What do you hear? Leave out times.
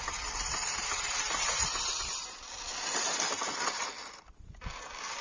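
Small RC jeep's electric motor and gearbox whirring with a grainy, ratchety grind as it drives over dry crusted clay, with tyres crunching on grit.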